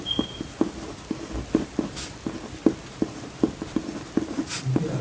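Uniball Vision Elite rollerball pen writing on paper, faint: short light scratches and taps of the tip on the page as each letter stroke is made.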